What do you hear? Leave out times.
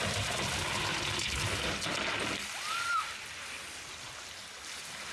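Sea kayak with its paddler aboard sliding down a shingle beach in a seal launch.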